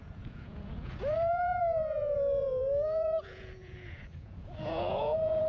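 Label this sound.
human voice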